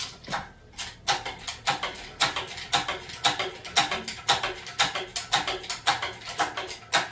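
Hydraulic engine hoist being pumped to raise a hanging engine and transmission: a steady run of short metallic clicks and clanks, about two to three a second.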